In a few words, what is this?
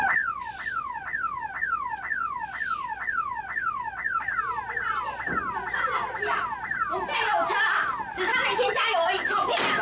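car alarm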